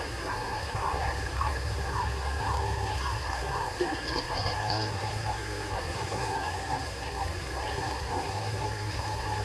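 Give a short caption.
Frogs calling.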